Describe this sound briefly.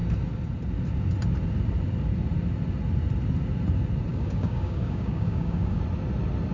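Steady low rumble of an airliner's cabin noise heard from a passenger seat, with a few faint clicks.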